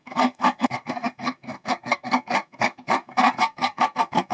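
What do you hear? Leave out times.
Hand file rasping across the rusty metal handle bow of antique tailor's shears.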